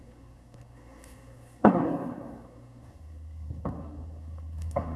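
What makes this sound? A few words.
hydraulic hose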